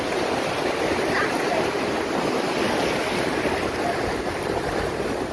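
Steady rush of small breaking waves and foam washing through shallow water at the shoreline.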